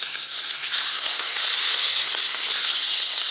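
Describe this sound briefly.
Lamb rib chops frying in fat on a hot steel saj pan: a steady sizzle full of fine crackling.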